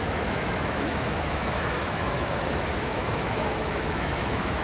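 Steady rush of water running down a small water slide into its splash pool.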